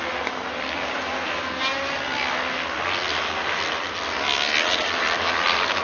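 Engines of 500 cc kart cross cars racing round a dirt track at a distance: an engine drone that wavers in pitch as the karts rev and shift, louder for a stretch about two-thirds of the way through.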